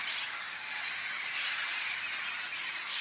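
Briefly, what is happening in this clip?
A large flock of small songbirds calling all at once: a dense, continuous din of many overlapping high calls.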